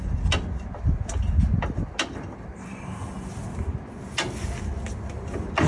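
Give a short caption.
Scattered metal clicks and clinks of hand tools and a steel brake drum being handled at a car's front wheel hub, with a few louder knocks spread through.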